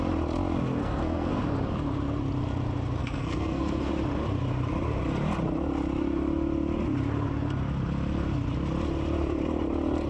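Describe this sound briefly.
2006 Honda CRF450X's single-cylinder four-stroke engine running hard on a dirt trail, its pitch rising and falling with the throttle.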